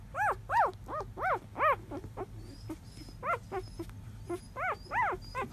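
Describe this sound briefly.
Four-day-old Labrador Retriever puppies squeaking and whining in short cries that rise and fall in pitch.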